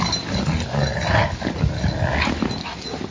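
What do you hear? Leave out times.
Alaskan Malamutes playing together, vocalising and scuffling in snow in short, irregular sounds.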